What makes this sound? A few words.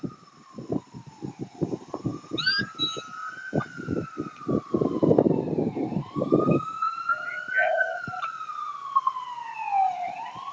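siren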